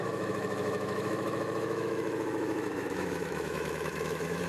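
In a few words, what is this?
car engine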